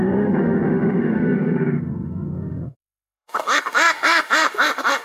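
A Bactrian camel's long, low groaning call lasting about three seconds. After a short gap comes a ruddy shelduck's rapid run of nasal honking calls, about four a second.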